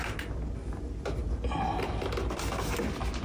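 Handling noise from a servo-fitted Novation Launchkey MIDI keyboard being turned over by hand: a few light clicks and knocks of its plastic case, then a louder low bump and rustle near the end as it settles onto a towel.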